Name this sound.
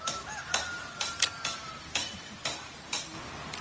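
footsteps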